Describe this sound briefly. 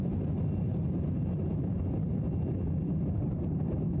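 Airbus A321's jet engines spooling up to takeoff thrust, heard from inside the cabin.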